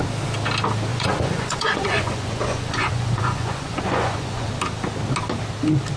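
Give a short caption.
Screwdriver driving screws into a steel compressor mounting bracket: faint, irregular clicks and ticks over a low steady hum.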